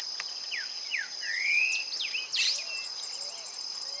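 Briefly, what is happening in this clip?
A steady, high-pitched insect drone.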